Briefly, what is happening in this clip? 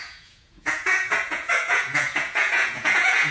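Small-bore acrylic duck call (the "Тэшка" model) blown by mouth in runs of rapid quacks.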